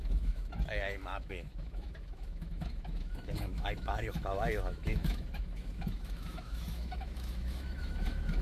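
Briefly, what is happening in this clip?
Delivery truck's engine running at low speed while the truck manoeuvres and turns around, heard from inside the cab as a steady low rumble.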